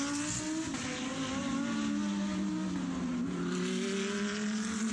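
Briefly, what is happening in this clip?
GT3 race car engines driving past one after another, several at once. Each engine note climbs in pitch and drops sharply on the upshift, over and over.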